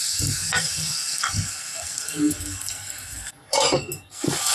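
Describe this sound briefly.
Sliced onions frying in hot oil in a non-stick pan: a steady sizzle, with a spatula stirring and scraping against the pan.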